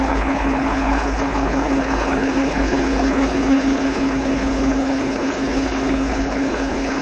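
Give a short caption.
Boeing 777-300 jet engines running at taxi idle: a steady drone with a low hum at one pitch. It grows a little louder.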